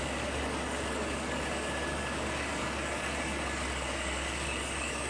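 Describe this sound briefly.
Hino fuel tanker truck's diesel engine running with a steady low rumble, under a constant hiss of heavy rain and water on the road.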